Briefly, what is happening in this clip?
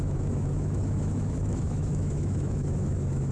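Yamaha MT-07's parallel-twin engine through a Yoshimura exhaust, running steadily at cruising speed under light throttle, changing up from fourth to fifth gear along the way. The engine pitch holds mostly level with a few small rises and dips, and there is little wind noise.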